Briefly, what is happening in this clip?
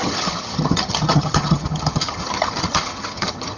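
Clear plastic shrink wrap being slit and pulled off a cardboard trading-card box, crinkling and crackling in many irregular small snaps.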